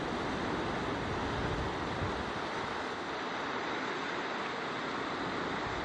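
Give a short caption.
Fast river rapids rushing: a loud, steady wash of whitewater with no breaks.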